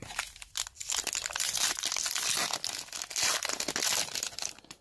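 Wrapper of an O-Pee-Chee Coast to Coast hockey card pack being crinkled and torn open: a run of crackling rustles that stops near the end.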